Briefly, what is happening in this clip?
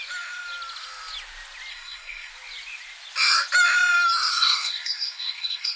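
Many small birds chirping and singing, with a high note repeated in quick runs.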